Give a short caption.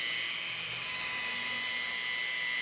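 DeWalt rotary polisher with a wool pad running on car paint, a steady high whine.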